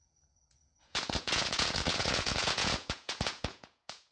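String of small firecrackers (a 200-shot ladi) going off about a second in, a dense rapid run of bangs. It thins out to a few separate last pops near the end.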